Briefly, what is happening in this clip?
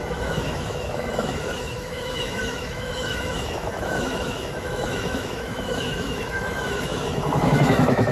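Amtrak Northeast Regional passenger cars passing close by at speed: a steady rush of steel wheels on rail.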